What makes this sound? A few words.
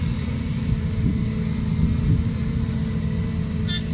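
truck engine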